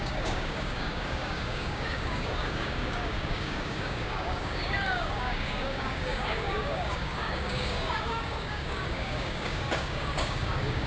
Zhongzheng 3rd St., Taoyuan Dist. - Fruit and vegetable wholesale market area
walking in the Fruit and vegetable wholesale market area, traffic sound
27 June 2017, ~06:00